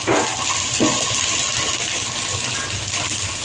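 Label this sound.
frying batter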